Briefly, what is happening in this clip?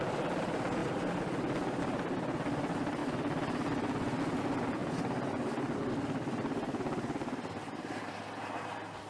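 Sikorsky S-61 helicopter overhead, its twin-turbine engines and five-blade main rotor running loud and steady.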